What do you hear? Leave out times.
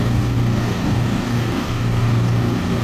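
A rack of Bitzer refrigeration compressors running in a machine room: a steady drone with a strong low hum.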